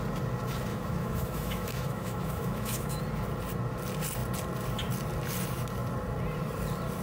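Steady background hum holding several constant tones, with scattered faint clicks and ticks.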